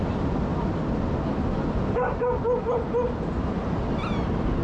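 A dog barking in a quick run of about five barks, about two seconds in, over the steady wash of ocean surf.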